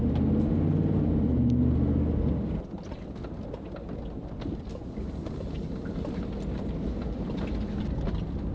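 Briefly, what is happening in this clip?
Pickup truck driving, heard from inside the cab.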